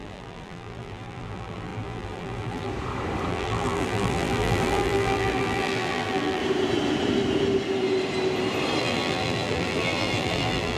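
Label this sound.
freight train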